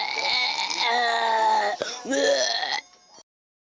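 A man's voice making drawn-out, strained retching and vomiting sounds: one long heave, a brief break about two seconds in, then a second, shorter heave that cuts off about a second later.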